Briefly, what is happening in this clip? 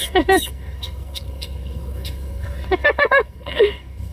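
Coonhound puppies yipping during play.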